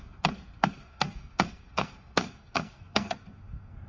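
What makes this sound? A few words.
hammer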